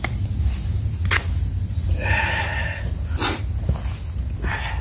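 Wind rumbling on the microphone, with a few sharp clicks, the loudest a little over a second in, and a short pitched call about two seconds in.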